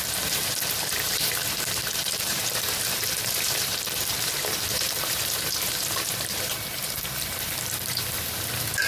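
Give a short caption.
Bakwan vegetable-fritter batter deep-frying in hot oil in an aluminium wok: steady sizzling with many small scattered pops.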